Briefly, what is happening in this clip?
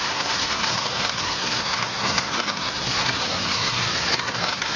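O scale model trains rolling on 2-rail track: a steady, even rush of metal wheels on rail.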